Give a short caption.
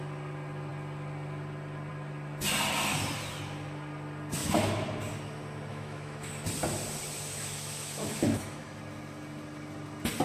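Automatic skin vacuum packing machine running with a steady hum, broken several times by loud hisses of air as the sealing chamber cycles.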